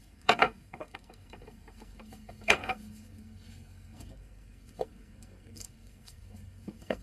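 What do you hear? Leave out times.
Scattered sharp clacks and knocks, about ten in all, some coming in quick pairs or threes, with a quiet room in between, like dishes or utensils being handled.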